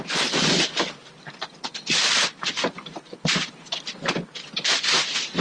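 Clear plastic wrapping on a new snowblower rustling and crinkling in irregular bursts as it is handled and pulled off, with a few light knocks.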